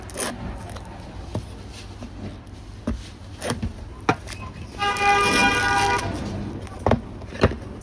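Plastic shrink-wrap on a cardboard box being slit with a thin pointed metal tool and handled: scraping, small clicks and taps. About four and a half seconds in, a steady pitched tone lasting about a second and a half is the loudest sound.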